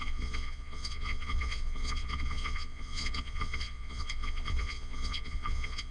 berlin, ohlauer str., waschsalon - normal washing program
normal washing operation, contact mic recording
Berlin, Germany